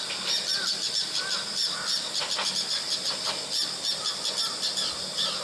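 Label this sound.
crow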